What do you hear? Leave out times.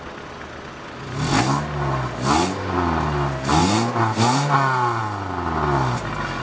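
2003 Mitsubishi Colt engine idling at the tailpipe and revved in two sets of quick blips, each rev rising and falling.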